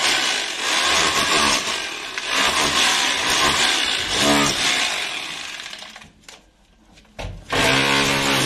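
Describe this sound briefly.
Bosch SDS rotary hammer in chisel mode, its pointed bit hammering into concrete and brick, with chunks breaking away.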